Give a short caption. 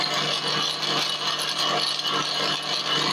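KitchenAid stand mixer driving its meat grinder attachment, grinding cubed meat through a coarse plate.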